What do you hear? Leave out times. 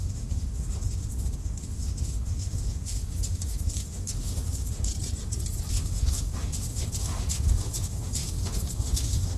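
Horse walking on sand footing.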